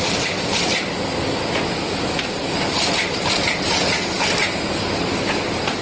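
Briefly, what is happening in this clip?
Automatic notebook wire-stitching and folding machine running: a steady loud mechanical clatter.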